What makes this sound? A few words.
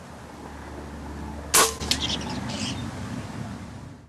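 air rifle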